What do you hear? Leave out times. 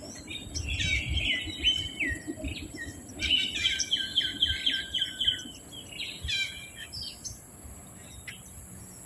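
Several songbirds chirping and singing in the trees, short calls and warbled phrases coming in clusters.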